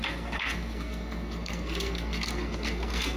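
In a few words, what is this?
handling noise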